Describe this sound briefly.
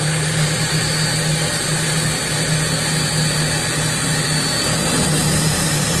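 Turbomeca Turmo III C6 turboshaft engine running in a race boat, a steady hissing rush with a high turbine whine.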